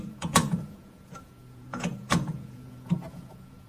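Grizzly G9972Z lathe's four-jaw chuck and spindle turned slowly by hand: a few sharp metallic clicks and clacks from the chuck and headstock gearing, a cluster at the start, another about two seconds in and a single click a second later, over a faint steady hum.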